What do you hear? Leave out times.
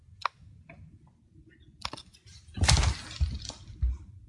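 A person dropping onto a wooden floor with the camera in hand: a few faint clicks.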